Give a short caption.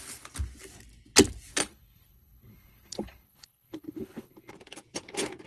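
Paper and plastic packaging crinkling and rustling as it is handled and unfolded, in irregular bursts with a few sharp taps.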